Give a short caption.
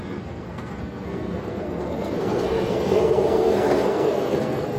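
Steel roller coaster train rumbling along RMC's single-rail track.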